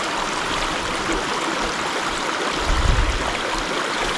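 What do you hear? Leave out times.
Small mountain brook trout stream running steadily, a constant rush of flowing water.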